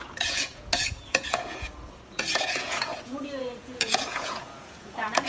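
Metal ladle stirring and turning freshly cooked biryani rice in a large aluminium pot, scraping against the pot in irregular strokes with short pauses between them.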